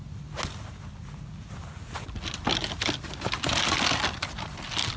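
A golf iron strikes a ball with a single sharp click about half a second in. From about two seconds in, rustling with scattered knocks as the golf stand bag is grabbed and slung onto the shoulder.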